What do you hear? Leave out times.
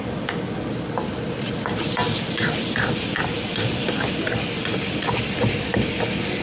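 Bacon pieces sizzling in a wok, with irregular sharp knocks and scrapes of a wooden spatula on the wok as the bacon is stirred.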